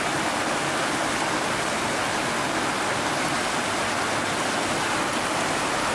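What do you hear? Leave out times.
Rushing stream tumbling over rocks in a small cascade.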